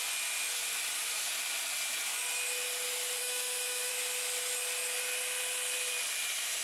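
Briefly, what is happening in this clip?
Parkside PBS 900 C3 belt sander running with a pine board pressed against the belt.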